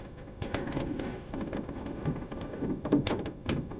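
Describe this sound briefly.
Small metal lathe running steadily.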